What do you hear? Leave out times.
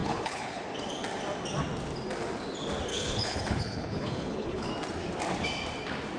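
Squash rally.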